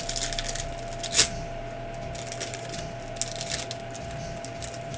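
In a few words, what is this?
foil wrapper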